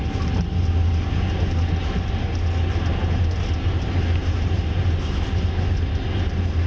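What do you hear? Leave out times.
Passenger train carriage running at speed, heard from inside: a steady low rumble of wheels on the rails, with a thin steady tone above it and a few faint knocks.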